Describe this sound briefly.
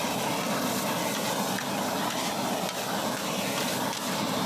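Pork small intestine and shredded cabbage sizzling on a flat iron griddle, with metal spatulas scraping and clattering against the plate as they are stir-fried.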